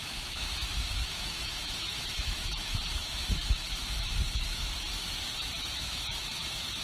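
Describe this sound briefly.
Shallow stream babbling over a pebbly bed: a steady, even rush of water.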